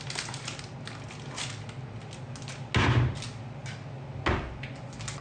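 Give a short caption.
Rummaging in a wooden kitchen wall cabinet: light rustles and clicks as a plastic-wrapped packet of linguine is taken out.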